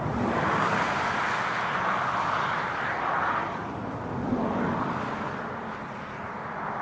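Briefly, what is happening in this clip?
Vehicle passing.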